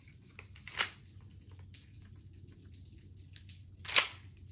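Two mechanical clicks from a .410 shotgun being handled as it is readied to fire: a sharp click about a second in, and a louder, slightly longer clack a little after four seconds.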